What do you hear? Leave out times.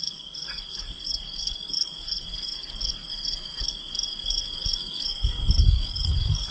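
Insects singing.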